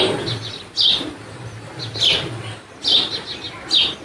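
Steel ladle stirring thick dal in an aluminium pot, scraping and clinking against the pot about once a second.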